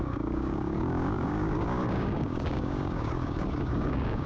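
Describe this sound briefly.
Off-road dirt bike engine being ridden hard, revving up and falling back again and again through gear changes and throttle, with occasional knocks.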